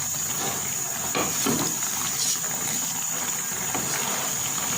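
Wooden spatula stirring chicken pieces in a milky sauce in a nonstick pan: faint scraping and sloshing, with two brief scrapes about one and a half seconds in.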